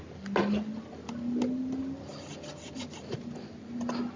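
Thumb and fingers rubbing along the edge of a glued-on cabinet skin panel, with a sharp click about half a second in and scratchy rubbing a couple of seconds later.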